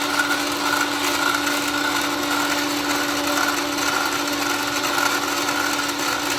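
Small electric motor of a toy spin-art painting wheel running steadily, a constant whirring hum as the turntable spins.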